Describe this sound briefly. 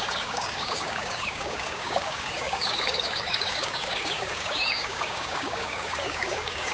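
Steady trickle of running water.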